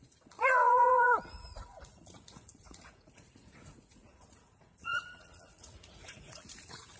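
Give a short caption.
Rabbit hound giving voice on a rabbit's track.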